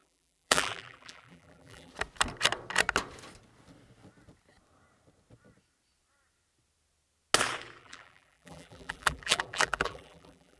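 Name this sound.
rifle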